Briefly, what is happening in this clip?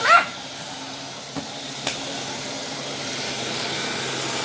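Robot vacuum running with a steady motor hum and brushing noise, with some clicking early on.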